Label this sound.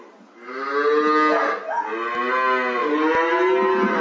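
cattle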